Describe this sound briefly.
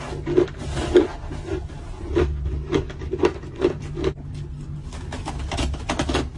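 Hard crushed ice crunching between the teeth close to the microphone, a rapid run of crisp crunches.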